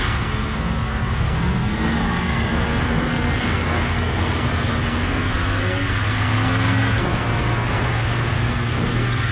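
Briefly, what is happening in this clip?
Polaris XCR triple snowmobile's two-stroke three-cylinder engine running under way, its pitch rising and falling as the throttle is worked.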